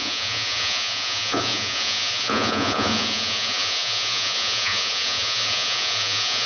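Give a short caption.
A wooden spatula scraping and tapping in a nonstick pan, stir-frying sliced mushrooms and vegetables in soy sauce.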